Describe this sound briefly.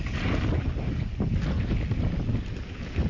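Wind buffeting the microphone of a camera on a mountain bike riding down a dry dirt trail, mixed with the frequent knocks and rattles of the bike and tyres over rocks and bumps. The noise eases briefly a few times.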